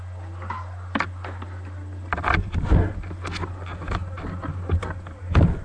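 Irregular knocks, clicks and rustling from handling close to the microphone, with a loud knock about five and a half seconds in, over a steady low electrical hum.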